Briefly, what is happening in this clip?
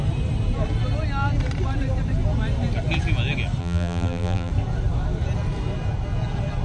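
People's voices talking in the background over a steady low rumble, with no single voice standing out.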